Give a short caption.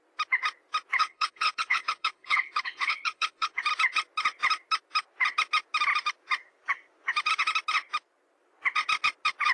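Common moorhen calling.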